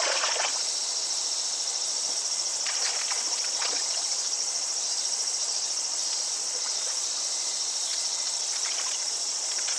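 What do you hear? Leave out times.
Steady, high-pitched insect chorus in summer, slowly growing louder, with a few brief soft noises now and then.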